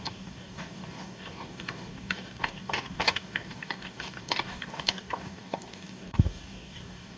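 Small clicks and ticks of fingers handling plastic and metal parts of a kitchen faucet cartridge while working a small gasket loose, with one louder low thump near the end.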